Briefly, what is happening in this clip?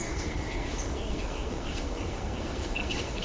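Wild songbirds singing faintly.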